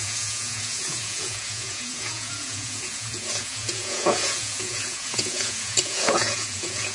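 Spice paste sizzling in a kadai while a metal spatula stirs it, with a steady frying hiss. From about halfway through come several sharp scrapes of the spatula against the pan.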